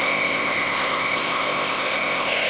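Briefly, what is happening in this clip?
Air Force One's jet engines, on a Boeing 707-based VC-137, running on the ground with a steady high whine as the plane readies to taxi.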